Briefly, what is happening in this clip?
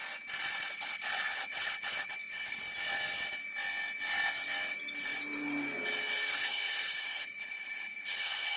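Wood lathe turning a long wooden spindle while a hand-held turning tool cuts into the spinning wood: a steady scraping hiss with a constant high tone under it, breaking off briefly a few times.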